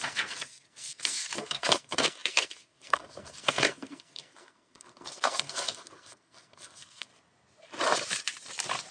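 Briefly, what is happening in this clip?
Tissue paper crinkling and rustling and a cardboard mailer box being handled, in many irregular short bursts, as small boxed items are wrapped and packed.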